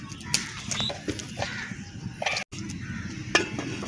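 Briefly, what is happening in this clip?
Crows cawing in the background, over a steady low hum, with scattered sharp clicks.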